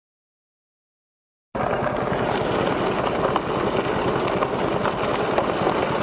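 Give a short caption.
A wheel rolling over a gravel road: a steady, dense noise of small stones ticking and grinding under the wheel.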